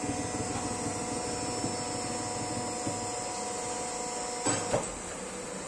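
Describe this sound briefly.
Vertical broaching machine running through a cut: a steady machine hum over a low rumble.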